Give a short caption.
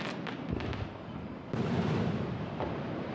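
Aerial firework shells bursting overhead in a series of sharp bangs, about ten in all, with a rolling rumble between them.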